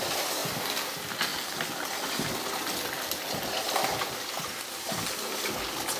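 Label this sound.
cardboard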